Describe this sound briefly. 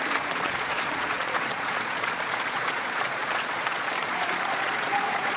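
Sustained applause from a large standing audience, an even clapping that neither builds nor fades.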